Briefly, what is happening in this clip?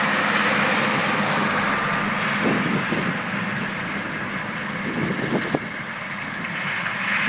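Diesel engines of harvest machinery running: a four-wheel-drive tractor pulling a grain cart.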